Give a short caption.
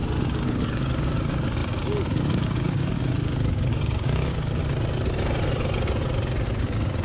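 2021 Husqvarna TX300i fuel-injected two-stroke single-cylinder engine running under way on a dirt trail, revving up hard in several bursts as the throttle is opened.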